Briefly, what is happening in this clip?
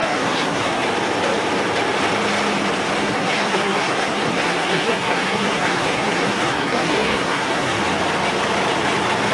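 1930 Moore Speedcrane model 1500 heard from the operator's seat: its Cummins diesel engine runs steadily along with the noise of the crane's open gears and chain drive as the levers are worked.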